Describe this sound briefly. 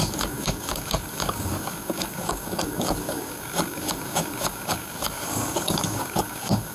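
The large Enter key of a Cherry G83-6105 (RS 6000 M) membrane keyboard being pressed over and over.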